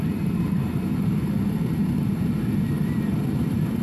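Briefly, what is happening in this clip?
Webasto Thermo Top V diesel heater running, its combustion fan and burner making a steady, even roar.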